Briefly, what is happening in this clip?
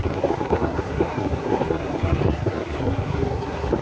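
A motor vehicle running on the move, with a steady low rumble and wind buffeting the microphone.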